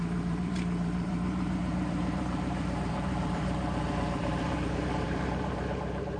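A 1979 Triumph Spitfire differential spun by a motor on the bench, turning in reverse, with both axle ends going the same speed. It gives a steady mechanical hum that winds down near the end.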